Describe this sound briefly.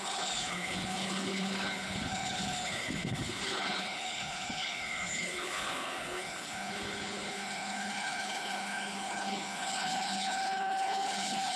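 Align T-Rex 150 electric micro RC helicopter flying 3D manoeuvres: a high motor-and-rotor whine whose pitch repeatedly sags and recovers as the loops and rolls load the rotor.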